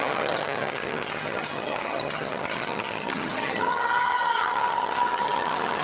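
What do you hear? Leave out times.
Foil fencing bout in a large echoing hall: sharp clicks of blades and feet on the piste, short high squeaks, and voices in the background.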